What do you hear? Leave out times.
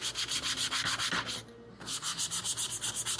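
Hand sanding with a sanding sponge along the edges of white-painted MDF tree cutouts, rubbing through the paint to distress them. Quick back-and-forth scrubbing strokes in runs.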